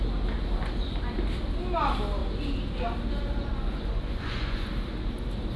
Lukang Longshan Temple, Lukang Township - Walking in the temple
Walking in the temple
Changhua County, Taiwan, 15 February